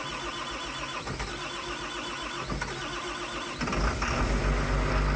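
Caterpillar C6.4 ACERT diesel cranking on its starter, then catching about three and a half seconds in and running. The cranking is pushing the last air out of the fuel system after the new priming pump was fitted.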